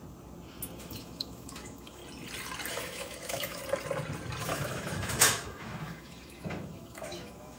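Fresh milk pouring from a stainless steel milk pail through a steel funnel and mesh cheesecloth strainer into a glass jar: a faint splashing trickle that builds from about two and a half seconds in. A sharp clink comes a little past five seconds.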